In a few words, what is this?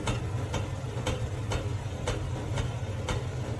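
ticking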